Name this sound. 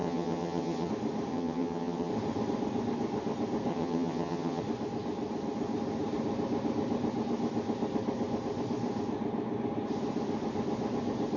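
spray gun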